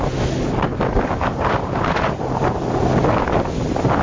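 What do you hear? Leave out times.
Wind buffeting the microphone in gusts over the splash of choppy sea against a small boat's hull.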